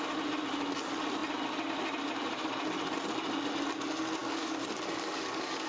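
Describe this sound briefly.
Metal-cutting bandsaw, converted from a woodworking saw, cutting aluminum angle with a freshly silver-soldered blade: a loud, steady rasping cut with a strong low hum under it. The blade is on the fine side for aluminum, so the cut goes slower than a coarser blade or more speed would allow.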